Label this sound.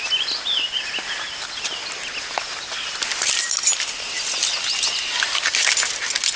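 birds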